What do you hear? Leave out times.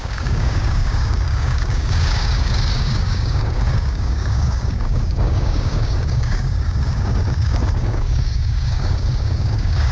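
Wind buffeting an action camera's microphone during a ski run downhill, a steady rumble, with the skis hissing and scraping over packed snow, swelling and easing as the skier turns.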